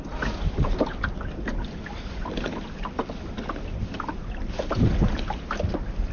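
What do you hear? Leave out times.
Small waves lapping and slapping irregularly against the hull of a small fishing boat, with wind buffeting the microphone.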